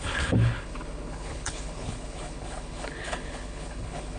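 A single knock of the camera body being handled about half a second in, then faint scraping and small clicks of a thin screwdriver working the screws of the microscope camera's plastic case.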